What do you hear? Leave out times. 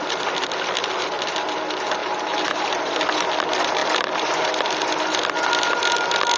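Car tyres rolling over packed snow, heard from inside the car: a steady crackling hiss with scattered sharp clicks.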